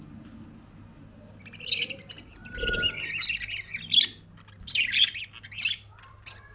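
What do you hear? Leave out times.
A flock of budgerigars chattering.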